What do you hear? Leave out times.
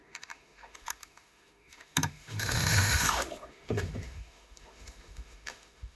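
A small die-cast toy truck handled and pushed over a glitter-paper surface: scattered light clicks and taps.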